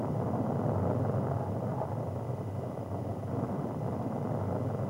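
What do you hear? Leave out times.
Large rocket's engines at lift-off.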